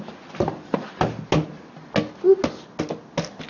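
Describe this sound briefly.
Irregular sharp knocks and thuds of a football being kicked and bouncing, about a dozen.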